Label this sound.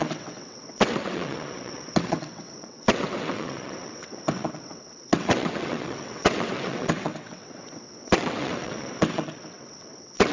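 firework cake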